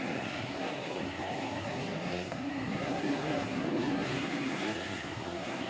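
Modified underbone race motorcycles racing on a dirt grasstrack course: a loud, continuous engine drone with no let-up.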